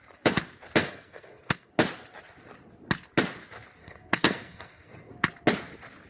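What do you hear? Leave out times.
Aerial fireworks bursting overhead.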